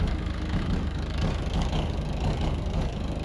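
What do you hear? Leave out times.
Deep bass from a pickup's blow-through subwoofer system, eight Skar DDX subwoofers firing through the rear window panel, heard from outside the cab as a loud, steady low rumble.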